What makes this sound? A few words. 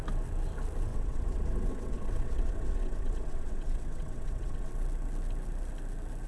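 car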